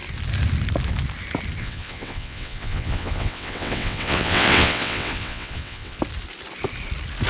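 Wind buffeting the camera microphone as a low rumble, with scattered light crunches of footsteps in snow. Two short rustling swells, about halfway and near the end.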